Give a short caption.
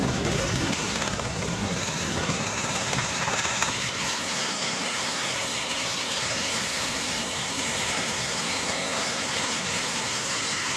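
UH-60 Black Hawk helicopter's rotor and turbine engines, loud and rushing as it comes in low overhead and sets down.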